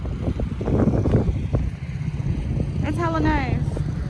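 Steady low outdoor rumble, with a person's high voice sounding briefly and falling in pitch near the end.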